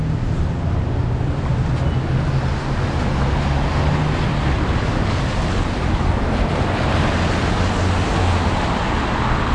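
Steady road and engine drone of a moving car, with a low hum that drops slightly in pitch about halfway through, mixed with tyre and wind noise.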